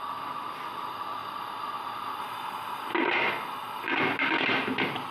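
Aluminium pressure cooker lid being put on and closed: a metal clatter about three seconds in, then a quick run of knocks and scrapes as the lid is worked into place.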